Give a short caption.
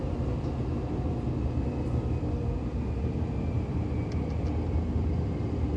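Seibu 2000-series electric train heard from inside the car: a steady rumble of wheels on rail and running gear, under a motor whine that falls slowly in pitch as the train slows.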